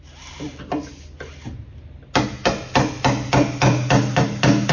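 A hammer tapping a punch against the fuel sender's locking ring on a steel fuel tank, turning the ring to lock the sender in. Faint handling clicks come first; then, a little past halfway, sharp metallic strikes start at about four a second.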